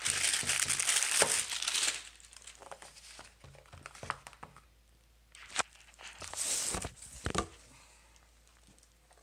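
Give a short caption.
Plastic shrink wrap being cut and pulled off a cardboard knife box, crinkling and tearing in several bursts with a few sharp clicks.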